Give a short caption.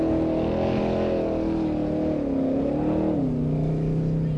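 Formula Offroad car's engine under hard throttle as it climbs a steep dirt slope.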